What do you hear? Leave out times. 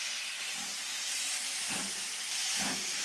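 Steam hissing steadily from the Victorian LSWR Adams T3 steam locomotive No. 563.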